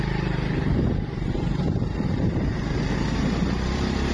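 Small motorcycle engine running steadily while riding along a dirt track, with rough road and wind noise over it.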